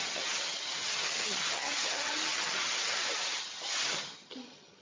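A loud, steady rushing hiss that lasts about four and a half seconds and then fades, with faint voices underneath near the middle.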